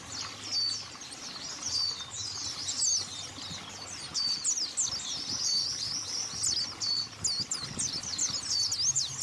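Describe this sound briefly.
Mountain white-eye (Zosterops montanus) singing: a fast, unbroken, high-pitched twittering of short notes sweeping up and down, with no real pauses.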